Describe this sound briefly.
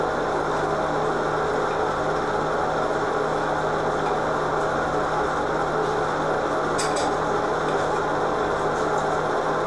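A steady mechanical hum runs throughout.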